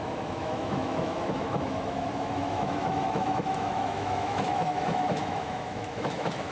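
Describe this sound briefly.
Southeastern Class 395 'Javelin' electric multiple unit running into the platform, its motors giving thin whining tones that glide upward while the wheels rumble on the rails. It grows steadily louder as it draws alongside.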